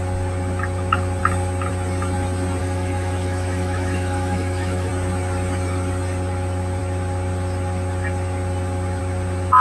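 Steady low electrical hum with a buzz of higher steady tones over it, broken by a couple of faint clicks a second or so in and one short, loud high-pitched sound near the end.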